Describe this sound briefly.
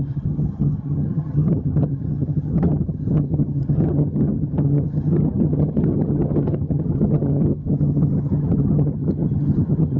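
Wind buffeting the microphone, with the faint whine of a Multiplex FunCub's electric motor and propeller.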